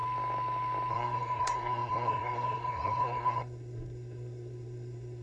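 Steady 1 kHz test tone over a low electrical hum, the kind of tone used to check a CB transmitter's FM deviation. The tone and its hiss cut off suddenly about three and a half seconds in, leaving the hum.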